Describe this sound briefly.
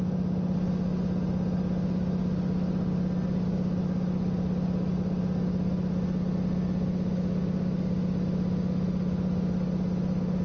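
Small single-engine floatplane's piston engine and propeller running steadily in cruise flight, a loud constant drone.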